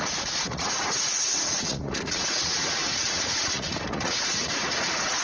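Strong wind buffeting the microphone in a loud, steady rush, over the running noise of a moving train.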